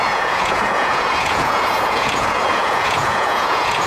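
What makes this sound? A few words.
freight train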